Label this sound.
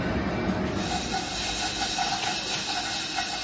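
machinery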